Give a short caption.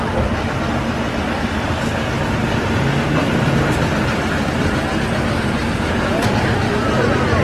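A vehicle engine running steadily with a low hum, with people chatting over it.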